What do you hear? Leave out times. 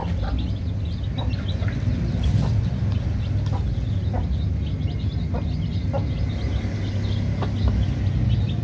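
A hen clucking and her chicks peeping in many short, scattered calls while they feed, over a steady low rumble.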